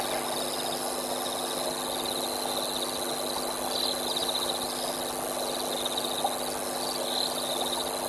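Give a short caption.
Night-time riverside ambience: a steady chorus of insects chirring high, with frogs calling low beneath.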